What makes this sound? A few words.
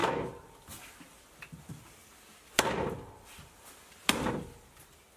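cleaver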